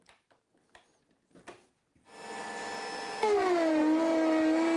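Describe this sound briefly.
Router in a router table running up.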